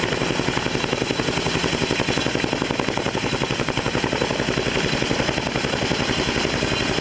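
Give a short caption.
Boeing CH-47 Chinook tandem-rotor helicopter hovering under a heavy sling load: steady fast rotor chop over turbine noise.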